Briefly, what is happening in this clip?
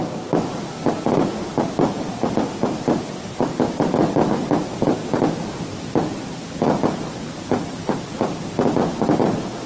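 Aerial fireworks bursting in a dense barrage.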